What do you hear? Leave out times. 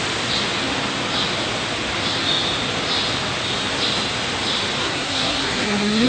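Steady background hiss of indoor ambience.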